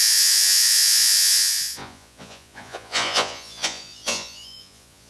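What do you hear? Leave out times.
Instant Pot pressure cooker venting steam through its release valve.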